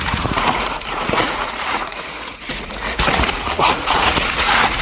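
Mountain bike rolling over a rough dirt trail: tyres on loose ground, with scattered clicks and knocks from the frame and chain, and wind rumbling on the helmet-mounted camera. It gets louder about three seconds in.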